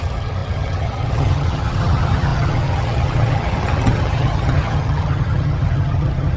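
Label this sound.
truck engine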